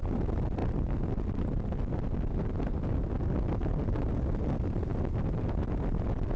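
Loud, steady wind buffeting on the microphone of a motorcycle riding at road speed, with the bike's engine and road noise mixed in underneath.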